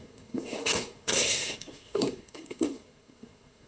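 Handling noise of a veroboard and a small metal tool on a tabletop: a few light knocks and short scrapes between about half a second and three seconds in, the loudest about one and a half seconds in.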